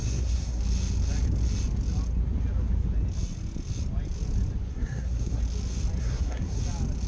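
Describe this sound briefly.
Wind buffeting the microphone over the steady low rumble of a sportfishing boat's engines under way.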